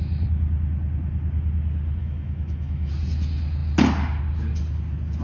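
A baseball smacks once into a leather glove about three and a half seconds in, over a steady low hum.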